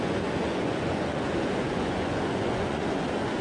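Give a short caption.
Steady, unbroken rush of the Chattooga River's flowing water.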